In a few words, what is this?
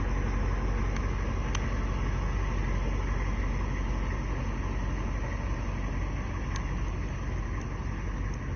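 vehicle engine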